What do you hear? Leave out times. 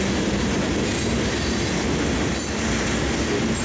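CSX freight train of open-top hopper cars rolling past, its steel wheels rumbling and clattering on the rails with a steady high-pitched wheel squeal.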